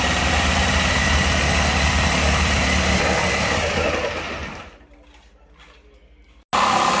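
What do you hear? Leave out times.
Handheld power saw cutting through old barn-board wall boards.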